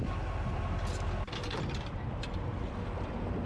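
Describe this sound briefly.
Vehicle engine idling steadily.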